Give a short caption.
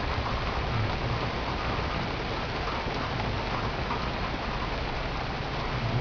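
Heavy rain from a thunderstorm, coming down hard in a steady, even downpour.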